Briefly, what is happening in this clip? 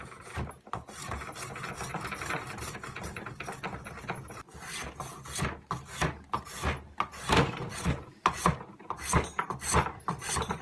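Hand tool scraping along a hardwood mallet handle held in a vise.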